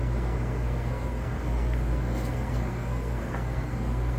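Soda poured from a plastic bottle into a glass, a soft steady splash and fizz, over a low steady hum.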